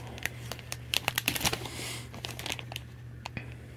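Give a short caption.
Plastic candy-kit packet crinkling as it is handled and turned over in the hand.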